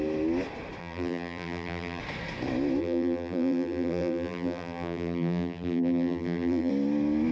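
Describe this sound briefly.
Enduro dirt bike engine heard up close from on board, revving up and dropping back again and again as it is ridden along a dirt trail.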